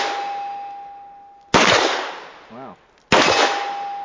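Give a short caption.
Pistol shots from a 9mm Glock 48 fired at a steel target, each hit making the steel plate ring.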